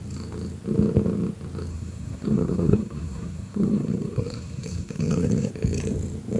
Sound effects > Animals
Purring Tomcat 2
Cute relaxing purring sound from a big tomcat
cat-sounds, purring